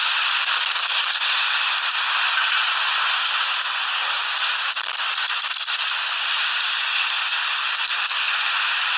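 Great tit pecking and tapping at sunflower seeds on a feeder tray: scattered sharp taps, with a quick run of them about five and a half seconds in, over a steady hiss.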